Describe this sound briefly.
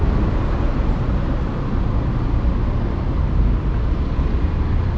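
City street ambience: steady traffic noise with a low rumble.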